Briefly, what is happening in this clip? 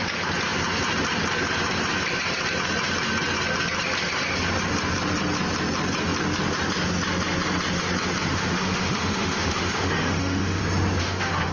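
Diesel engines of Komatsu hydraulic crawler excavators running steadily under digging load.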